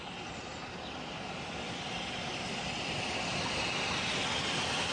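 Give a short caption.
LNER A4 steam locomotive No. 4464 Bittern and its train running through a station at speed. The sound builds as it approaches.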